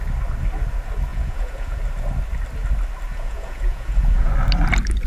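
Muffled underwater water noise on a camera housing's microphone: a steady low rumble with gurgling, then a burst of splashing and sloshing about four and a half seconds in.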